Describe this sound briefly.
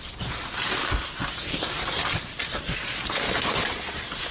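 Continuous irregular rustling and crinkling, studded with many small clicks and knocks.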